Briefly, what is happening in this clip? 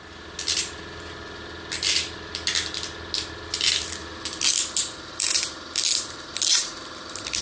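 Sharp metallic clicks and clinks of small steel knife parts being handled and fitted together, about a dozen at irregular intervals, over a steady machine hum.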